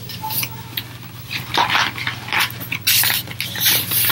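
Paper pages of a picture book rustling and crinkling as the book is handled, turned and held up open: a string of short papery rustles, thickest in the second half.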